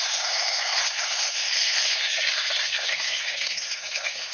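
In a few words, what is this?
frying food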